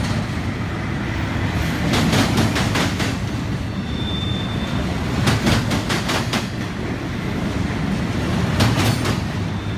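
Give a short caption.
Union Pacific double-stack container train rolling past at close range.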